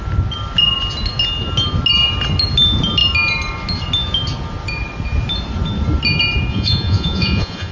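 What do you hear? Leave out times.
Wind chimes ringing irregularly in the breeze, many quick high notes overlapping.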